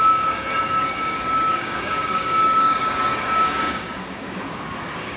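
Model train running close by on its layout track: a steady high whine with rolling hiss that stops about four seconds in.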